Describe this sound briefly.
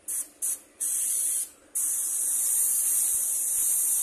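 Airbrush spraying paint: compressed air hissing in several short bursts.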